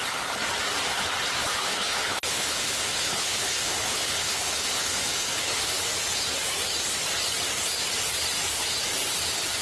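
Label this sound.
stream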